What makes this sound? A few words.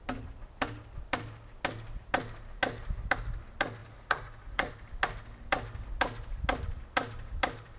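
hammer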